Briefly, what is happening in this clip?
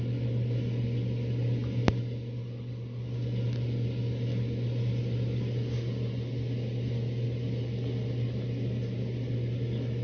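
Broan ceiling exhaust fan with a built-in can light, running with a steady low hum.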